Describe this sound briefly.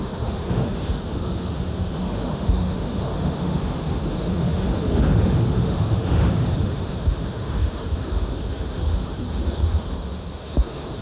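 Steady outdoor background of distant traffic rumble and hiss, with a few faint knocks.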